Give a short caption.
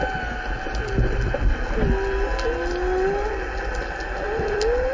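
Underwater sound: several wavering, sliding moan-like tones over a low rumble, with scattered sharp clicks.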